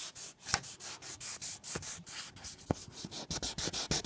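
800-grit wet/dry sandpaper on a sanding block rubbed back and forth over an aluminum model passenger car body, wet sanding out scratches. The strokes are fast and even, about four a second, with a sharp click about half a second in.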